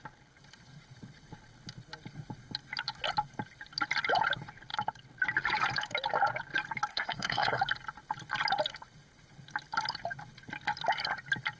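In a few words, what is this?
air bubbles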